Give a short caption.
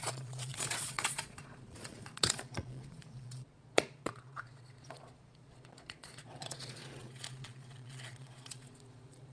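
Foil wrapper of a chocolate surprise egg crinkling and tearing as it is unwrapped by hand, with scattered sharp clicks and snaps.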